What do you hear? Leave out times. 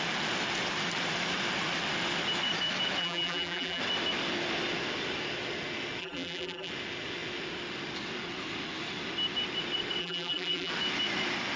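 LS MT573 tractor's diesel engine running.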